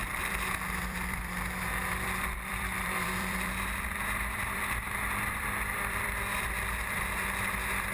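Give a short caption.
Engine of the vehicle carrying the camera running under way.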